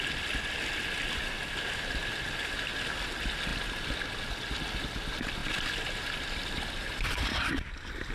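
River water gurgling and splashing around a small pontoon boat's tubes as a rainbow trout is released by hand. A brief loud rush of noise cuts in about six and a half seconds in.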